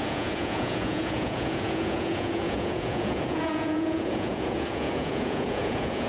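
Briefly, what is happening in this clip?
Stationary EF210 electric locomotive running with a loud, steady mechanical noise.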